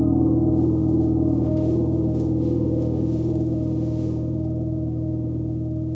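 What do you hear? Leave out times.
Gong ringing on after a strike, many overlapping steady tones slowly fading.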